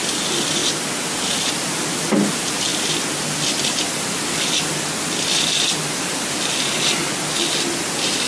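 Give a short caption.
Dovo Shavette straight razor with a Fromm blade cutting through lathered whiskers: faint, short scratchy strokes coming in quick clusters. A couple of soft knocks.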